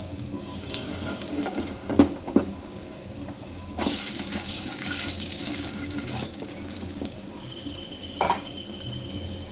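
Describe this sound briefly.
Nigella seeds sizzling in hot fish-frying oil in a pan while a wooden spatula stirs them.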